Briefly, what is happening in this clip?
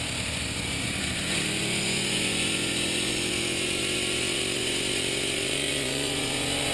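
Ducati superbike's L-twin engine under way at speed, its revs climbing and dropping several times as it accelerates and backs off. A steady rush of wind runs underneath.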